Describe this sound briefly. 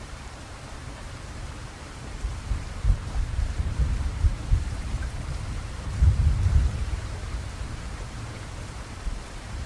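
Heavy rain falling steadily, with two low rolls of thunder.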